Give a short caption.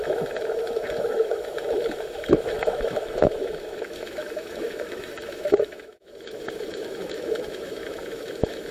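Underwater ambience picked up through an action camera's waterproof housing: a steady, muffled rushing with scattered sharp clicks and knocks.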